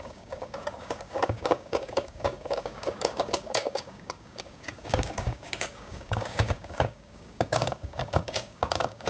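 Rapid, irregular small clicks and scrapes of a precision Torx T10 screwdriver turning screws out of a plastic controller case.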